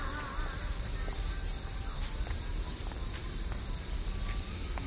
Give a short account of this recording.
Trail, Stream flow of sound, Cicadas, Frogs calling, Sony PCM D50 + Soundman OKM II